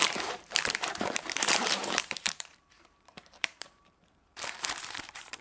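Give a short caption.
Plastic packaging and bubble wrap crinkling and rustling in repeated bursts as packages are handled and unwrapped, with short quiet gaps between.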